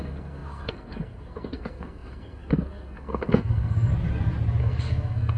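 Sharp plastic clicks and taps as a dashcam power cable is pressed in along the door weatherstrip and dashboard trim with a plastic trim tool, over a steady low vehicle-like hum that grows louder about two-thirds of the way through.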